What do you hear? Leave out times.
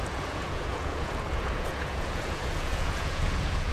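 Low steady rumble of the container ship MSC England passing close by, mixed with wind noise on the microphone, with a faint steady hum above it.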